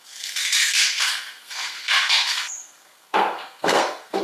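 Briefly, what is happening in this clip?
A metal plastering knife scraping plaster over plasterboard joints: a series of hissy swipes.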